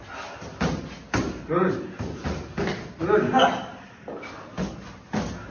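Boxing-glove punches landing with sharp thuds, several of them spread through the moment, with a man's voice in between.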